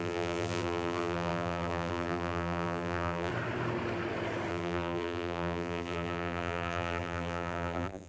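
Bass boat's outboard motor running steadily at speed, with wind and water rushing over it; the sound drops away sharply near the end.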